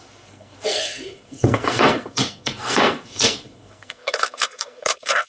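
Kitchen knife cutting through peeled bottle gourd and striking a plastic chopping board. A knock at the start and a few slower cuts are followed, about three quarters of the way in, by a quick run of short, sharp taps on the board.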